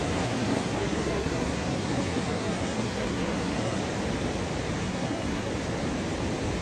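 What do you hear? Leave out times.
Ocean surf breaking and washing up a sandy beach, a steady rush of noise.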